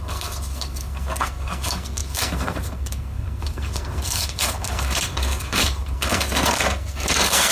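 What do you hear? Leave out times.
Christmas wrapping paper being torn off a gift box by hand in a series of short rips.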